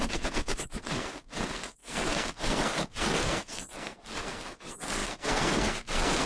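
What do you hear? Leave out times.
A microphone being rubbed and scratched right at the capsule, the 'mic-rubbing' ASMR of Chinese livestreams.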